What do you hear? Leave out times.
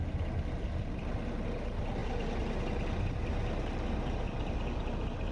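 Scania R420 tractor unit's 12-litre inline-six diesel engine idling steadily.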